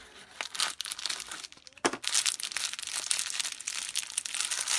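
A small cardboard box being opened with a few light clicks, then a clear plastic bag of white plastic airsoft BBs crinkling steadily in the hands, starting with a sharp crackle about one and a half seconds in.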